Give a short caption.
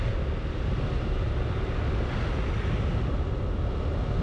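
Steady wind rush and road noise from a moving scooter, with its small engine running underneath.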